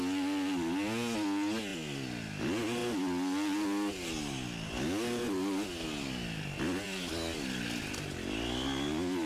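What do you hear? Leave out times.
KTM motocross bike's engine, heard up close from the bike, revving up and dropping off over and over as the rider opens and closes the throttle and shifts gears around the track.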